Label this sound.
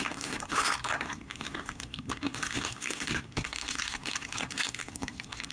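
card pack wrapper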